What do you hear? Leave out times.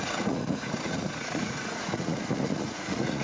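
Air ambulance helicopter taking off and climbing overhead.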